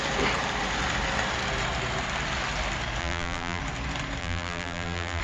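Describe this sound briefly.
Brass OO gauge model steam locomotive running on layout track with its passenger cars: a steady rolling hiss of wheels on rail with a faint wavering motor tone and a few light clicks.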